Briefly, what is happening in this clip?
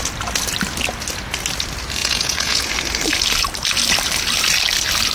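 Water jet from a garden-hose spray nozzle splashing against a horse's muzzle and lips and dripping onto the ground.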